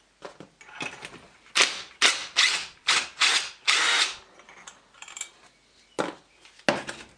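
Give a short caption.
Cordless impact driver run in many short bursts, backing out the bolts that hold the cast adapter plate on a triplex pressure-washer pump.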